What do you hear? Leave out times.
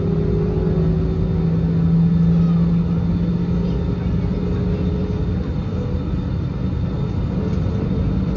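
Cabin noise of an Airbus A320-216 taxiing, heard from a seat over the wing: a steady rumble with the hum of its CFM56 engines at low taxi thrust, its tones drifting slowly in pitch.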